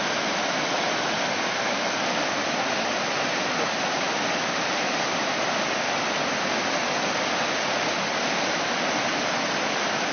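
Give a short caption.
Swollen river in flood pouring over a small rocky waterfall.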